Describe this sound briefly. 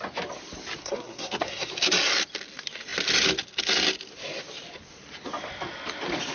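Close handling noise at the work.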